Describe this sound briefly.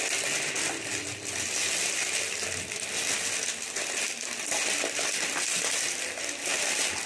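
Shiny metallic foil gift wrap crinkling and tearing as it is pulled open by hand.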